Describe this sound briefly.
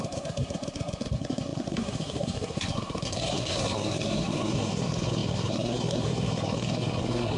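Small boat's outboard motor running at idle.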